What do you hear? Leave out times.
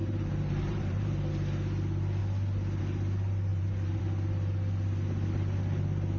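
Boat engine running steadily under way: a loud, even drone with a constant low pitch, over a hiss of wind and water.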